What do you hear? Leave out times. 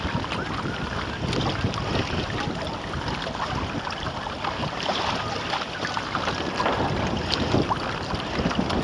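Water splashing and lapping around a small sailing kayak under way, many small splashes over a steady rush of wind on the microphone.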